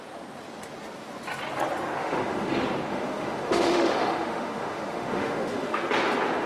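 Feral pigeon striking out with its raised wing in defence: several sharp, noisy wing slaps and swishes, the loudest about four seconds in.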